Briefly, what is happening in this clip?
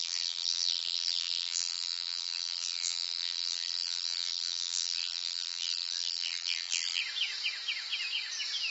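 Outdoor insect and bird ambience: a steady high-pitched insect drone.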